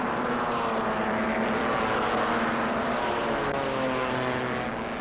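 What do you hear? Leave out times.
A motor vehicle engine droning steadily.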